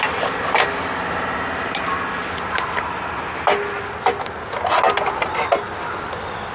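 A sheet-metal AC disconnect enclosure being handled against a brick wall: about eight light clicks and taps of metal, the loudest near the middle with a short ring after it, and a small cluster a little later.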